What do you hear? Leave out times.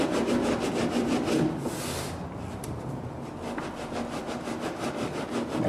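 A hand baren rubbed back and forth over paper laid on an inked relief printing plate, a dry rubbing sound as the print is burnished by hand.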